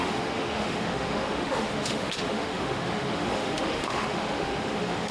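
Steady rushing background noise of kitchen ventilation, with a few light clicks and taps from work at the cutting board.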